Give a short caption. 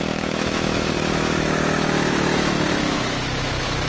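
O.S. .95 glow engine of a model aircraft running at high revs, its pitch wavering briefly a couple of times.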